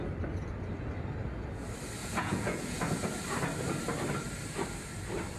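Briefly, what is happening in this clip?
Loose-coupled coal wagons rumbling and clanking along the track.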